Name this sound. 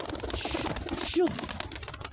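pigeon wings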